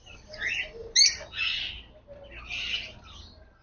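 Small aviary birds chirping: one sharp, loud call just over a second in, with a few softer chirps before and after it.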